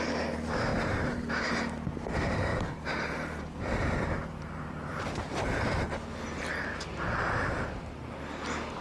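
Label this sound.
breathing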